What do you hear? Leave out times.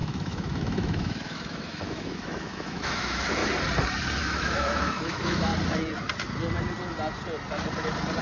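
Motorcycle engine running while the bike is ridden along the road, with wind noise rumbling on the microphone.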